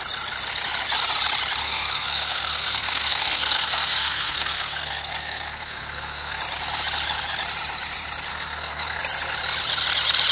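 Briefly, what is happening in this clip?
Electric RC drift car running, its small motor and tyres making a high-pitched noise that rises and falls as it drives and slides.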